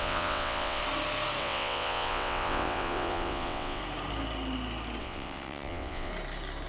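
Electric angle grinder with an abrasive disc whining at full speed, then switched off about one and a half seconds in and coasting down, its whine falling steadily in pitch as it slows.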